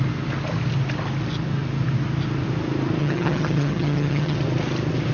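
Steady rush of a fast-flowing muddy river, with a low steady hum underneath and faint scattered ticks.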